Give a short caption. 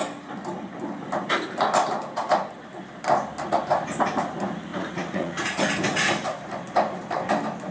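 Forklift engines running under load as they push the wheeled steel cradle carrying the ship, with frequent irregular knocks and clunks of wood and metal from the cradle and its timber shoring.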